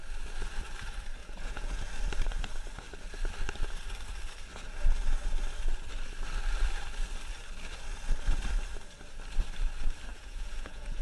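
Wind buffeting the microphone of a camera carried by a skier on the move, over the hiss and scrape of skis on packed snow.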